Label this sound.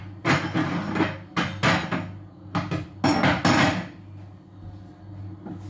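knocking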